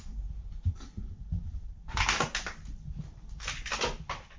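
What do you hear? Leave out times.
Footsteps and rustling of clutter.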